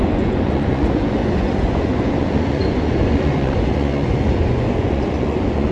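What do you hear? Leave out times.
Train noise running steadily and loud, a dense rumble with no pause.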